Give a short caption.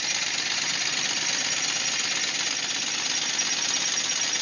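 Working model American La France fire engine running and pumping a water stream: a steady, high hissing mechanical noise.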